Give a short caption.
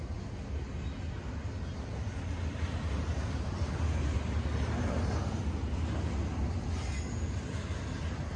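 Double-stack intermodal freight cars rolling past, steel wheels rumbling and clicking over the rail joints.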